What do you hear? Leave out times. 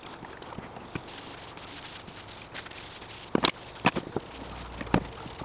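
Wooden chair parts knocking sharply against a workbench as they are handled, over the soft rubbing of a cloth wiping finish onto oak.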